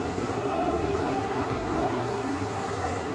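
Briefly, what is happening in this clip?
Boeing 747-400 jet engines on final approach: a steady rushing drone with a steady whining tone.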